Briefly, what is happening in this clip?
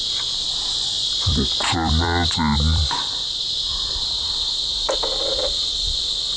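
A steady, shrill chorus of insects, a high continuous buzz.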